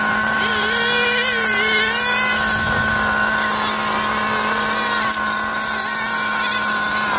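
1/8-scale RC race cars running laps, their motors whining and rising and falling in pitch, over a steady droning tone.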